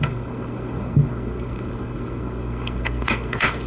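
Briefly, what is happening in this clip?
A metal spoon clinking against a ceramic plate a few times as bacon bits are spooned on.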